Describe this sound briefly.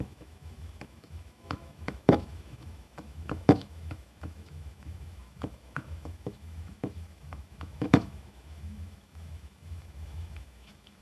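Watered-down slime being squeezed and pulled by hand, giving irregular wet clicks and pops.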